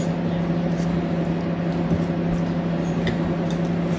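Metal spoon and fork scooping soft roasted aubergine flesh out of its skin. A sharp click of cutlery comes just after the start and a few fainter clicks a little past three seconds in, over a steady low hum.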